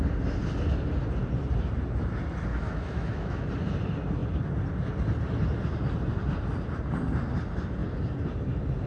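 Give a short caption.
Freight train of autorack and flat cars rolling past at speed: a steady heavy rumble and rattle of steel wheels over the rails.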